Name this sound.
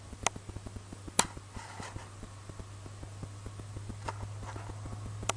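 engine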